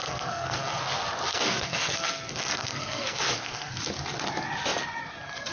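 Bubble wrap and plastic packaging crinkling and crackling as it is handled. A rooster crows in the background, with drawn-out calls early on and again near the end.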